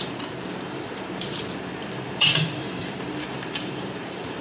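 Boiled macaroni and its cooking water tipped from a steel pot into a perforated stainless-steel colander, the water draining through, with a sharp metal clank about halfway through.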